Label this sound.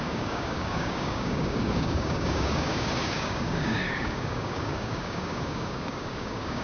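sea waves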